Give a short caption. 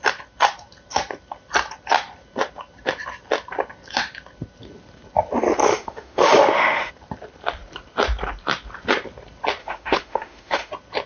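Close-miked eating of spicy cold noodles and green onion kimchi: steady chewing and crunching in quick clicks.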